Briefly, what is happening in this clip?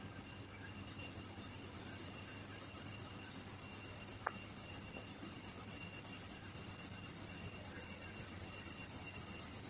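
A steady, high-pitched insect trill that pulses evenly throughout.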